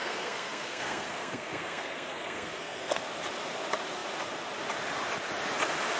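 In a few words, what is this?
ocean surf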